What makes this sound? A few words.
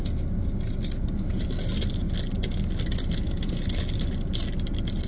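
candy packaging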